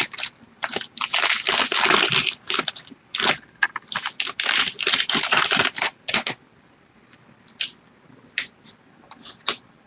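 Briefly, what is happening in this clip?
Plastic wrapper of a trading card pack being torn open and crinkled by hand.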